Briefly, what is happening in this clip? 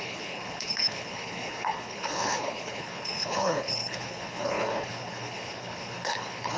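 Spectra wearable breast pump being switched on: a few button clicks and two short high beeps.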